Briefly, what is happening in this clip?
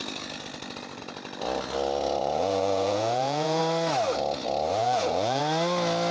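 Two-stroke chainsaw running.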